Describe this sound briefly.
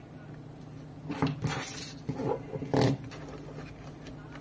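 Plastic bicycle lights and their USB charging cables being handled and set down on a cutting mat: a sharp click.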